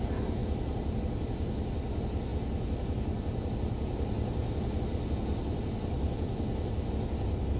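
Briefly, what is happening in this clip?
City bus running along the road: a steady low engine drone with road rumble, heard from inside the bus.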